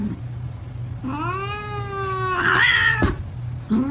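Domestic cats yowling: a long drawn-out meow that rises and then holds, ending in a short harsh spat, followed by a sharp tap and a second long meow starting near the end.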